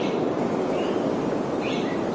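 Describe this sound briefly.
Steady rush of wind through pine trees and grass.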